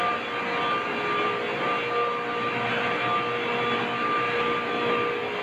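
Industrial refrigeration compressors and their electric drive motors running steadily in an ice plant machine room, a loud continuous mechanical drone with a steady whine running through it.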